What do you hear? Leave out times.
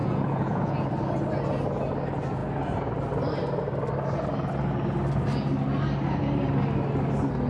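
A steady low mechanical drone, a few even tones held without change, under indistinct background voices.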